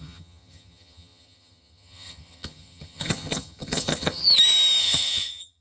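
A small Mirnovec ground firework, a combined crackling, whistling and fountain piece, going off. A quick run of sharp crackling pops comes first, then a loud high whistle that holds one pitch for about a second and cuts off suddenly.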